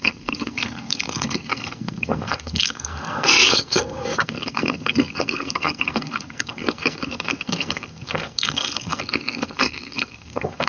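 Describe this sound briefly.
Close-miked eating of bacon in a cream sauce: wet chewing and slurping of the sauce, with many small irregular mouth clicks.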